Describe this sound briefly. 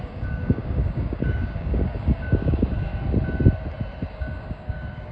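HŽPP 6112 electric multiple unit running away into the distance: a low rumble broken by irregular low thumps.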